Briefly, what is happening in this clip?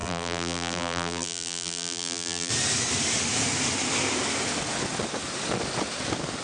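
AV-8B Harrier's Pegasus turbofan running.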